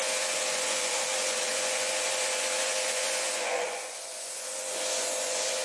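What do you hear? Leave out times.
Pressure washer running, its water jet hissing steadily against a car's wet paint and glass, with a steady hum from the machine under the spray. The hiss swells briefly several times as the jet sweeps across the panels.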